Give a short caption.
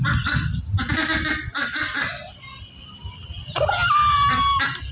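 Poultry calling.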